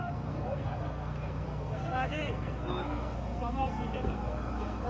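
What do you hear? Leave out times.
Truck engine running with a steady low rumble under scattered voices of a crowd.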